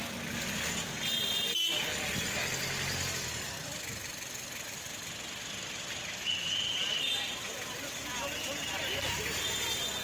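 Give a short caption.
Vehicle horns honking in short blasts over street traffic and crowd murmur.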